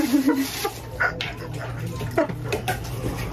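A woman's brief wavering laugh near the start, followed by several light clinks and knocks of glassware and dishes.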